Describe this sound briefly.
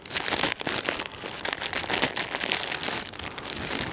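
Clear plastic poly bags of folded clothing crinkling as a hand rifles through them in a cardboard box.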